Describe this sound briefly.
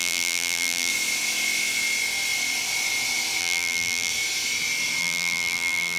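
OMC-DDQ CNC stone profiling machine's water-cooled diamond saw blade cutting through a stone slab: a loud, steady high-pitched whine over a constant hiss of grinding and spraying water.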